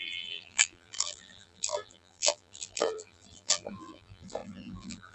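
Steel spatula clicking and tapping against the kadhai and a steel bowl as cooked chicken pieces are lifted out of the gravy: sharp, irregular clicks a few times a second, the first one ringing briefly.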